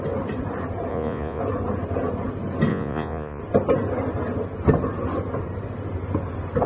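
Metal ladle stirring thick onion-tomato masala in an aluminium pot, knocking sharply against the pot several times in the middle seconds, over a steady low sizzle of the spiced masala frying.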